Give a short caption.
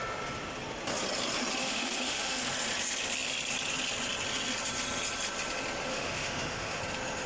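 Electric screw jack lifting system running: motor-driven worm-gear screw jacks hum steadily.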